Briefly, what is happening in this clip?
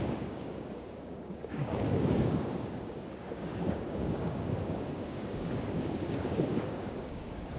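Ocean surf ambience.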